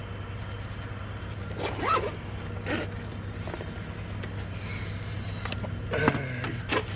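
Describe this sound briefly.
Steady low hum of a running vehicle.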